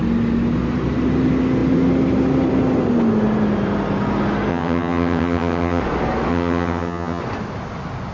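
Heavy rigid truck with a drawbar trailer driving past, its diesel engine giving a steady hum over tyre and road noise. The engine note steps down slightly about two and a half seconds in, and the sound eases off toward the end.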